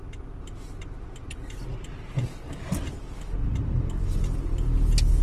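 Car's turn indicator ticking evenly inside the cabin over a low engine idle; about three and a half seconds in, the engine note rises as the car pulls away into a left turn.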